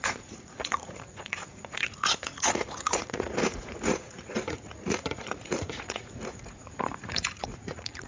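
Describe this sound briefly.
Close-miked biting and chewing of crisp papad.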